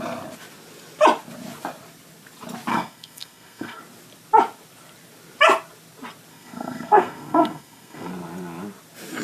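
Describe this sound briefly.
Two dogs, a husky puppy and a black dog, play-fighting.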